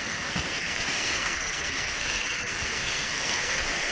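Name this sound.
stream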